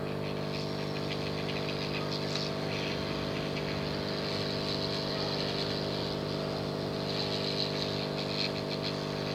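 Hot air rework gun running steadily, its blower motor humming under a constant hiss of air, aimed at a phone's circuit board.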